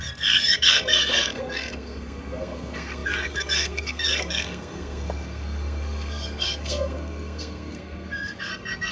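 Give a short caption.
Baby squirrels chirping.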